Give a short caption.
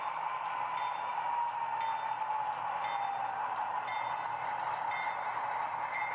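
HO-scale model diesel locomotives with LokSound sound decoders running past, their diesel engine sound coming from the small onboard speakers, mixed with the clatter of model wheels on the track.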